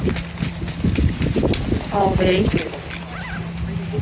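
Scattered light clapping from golf spectators just after a tee shot, a ragged run of claps in the first two seconds, then a brief voice, over a steady low hum.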